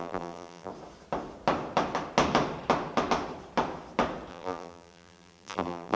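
Chalk writing on a blackboard: a quick run of sharp taps and short scrapes as the letters are stroked on, with a lull of about a second before the tapping starts again near the end.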